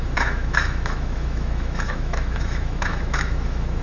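Tarot cards being shuffled by hand: scattered short snaps and rustles of the cards, over a low steady hum.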